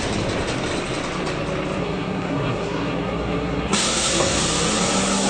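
Karosa B951E city bus running, heard from inside, its engine quieter as it slows for a stop. About four seconds in, a sudden loud hiss of compressed air starts from the bus's pneumatic system and holds while the engine idles.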